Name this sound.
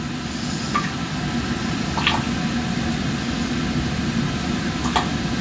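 glassware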